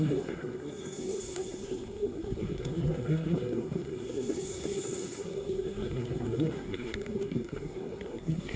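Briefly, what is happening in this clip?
Scuba diver breathing through a regulator underwater.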